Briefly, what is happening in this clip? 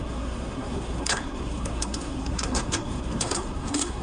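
A hand handling cables and connectors inside an analyzer cabinet: a run of about ten sharp clicks and light rattles.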